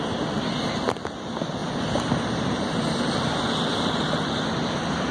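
Steady, even hiss of outdoor background noise, with a faint click about a second in.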